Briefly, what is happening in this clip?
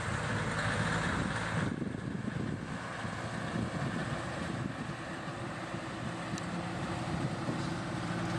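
Diesel engine of a semi tractor pulling a flatbed trailer as it drives past, running steadily and getting louder.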